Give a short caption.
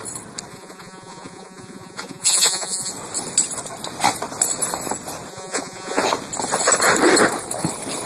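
Yellow Labrador puppy playing with a stick in snow: irregular crunching, scraping and rustling as it paws and gnaws the stick.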